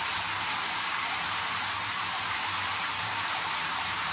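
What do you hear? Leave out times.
Shower head spraying a steady stream of water into a partly filled bathtub: a continuous, even hiss of falling water that does not change.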